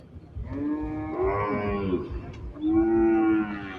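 Cattle mooing: two long calls, the first wavering in pitch with a second animal overlapping it, the second one held steady.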